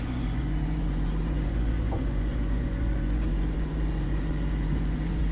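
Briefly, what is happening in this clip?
Kubota B2601 compact tractor's three-cylinder diesel engine running steadily as the tractor drives about with its grapple.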